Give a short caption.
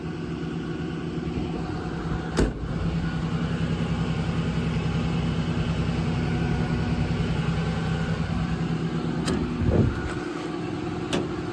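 Ram 5500's 6.7 Cummins diesel idling steadily. Over it come a handful of sharp clicks and knocks from service-body compartment latches and doors being opened and shut.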